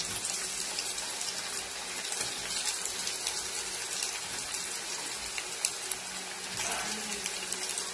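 Breaded eggplant sticks deep-frying in a pan of hot oil: a steady sizzle with scattered small crackles.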